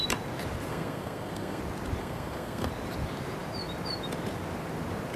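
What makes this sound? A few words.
bird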